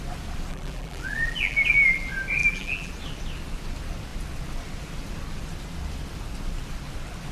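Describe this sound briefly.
Light rain falling steadily, with a songbird giving bursts of short chirping calls several times over it.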